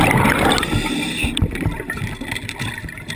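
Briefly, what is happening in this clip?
Scuba diver breathing through a regulator underwater.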